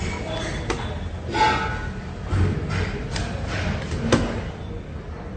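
Dial bore gauge knocking lightly against a steel connecting rod as its measuring head is set into the big-end bore: a few scattered metal clicks, the sharpest about four seconds in.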